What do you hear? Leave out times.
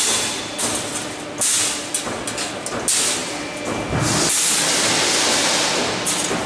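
Stainless steel sheet metal clattering, rattling and scraping as a CNC-punched part is knocked and levered free from the sheet with a metal bar: repeated sharp metal knocks over a loud hiss, with a steady machine hum underneath.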